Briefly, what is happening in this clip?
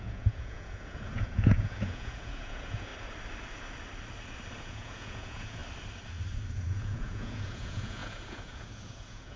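Wind rushing over the microphone and the steady hiss of sliding down a groomed snow slope, with a few low thumps.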